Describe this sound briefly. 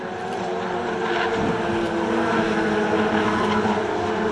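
A pack of Peugeot 208 race cars driving past on the circuit, several engines at once.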